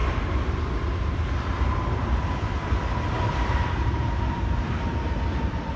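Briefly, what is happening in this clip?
Jet airliner engines running, a deep rumble with a whine that slides slowly down in pitch.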